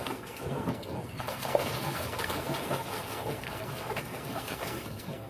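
Water splashing and sloshing in an inflatable paddling pool as children move about in it, with small irregular splashes throughout.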